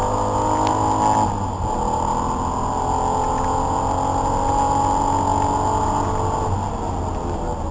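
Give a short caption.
Racing car's engine heard from inside the cabin under hard acceleration.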